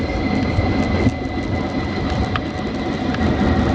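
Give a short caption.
Jet airliner cabin noise on the runway after landing: a steady rumble of the wheels and airframe, with the engine whine slowly falling in pitch.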